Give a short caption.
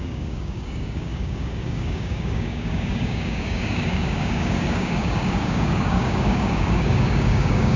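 Road traffic with motorbikes passing.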